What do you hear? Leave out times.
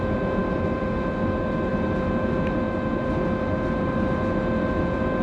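Large cruise ferry's engines and machinery running steadily as it manoeuvres away from the quay: a constant rumble under an unchanging whine of several pitched tones.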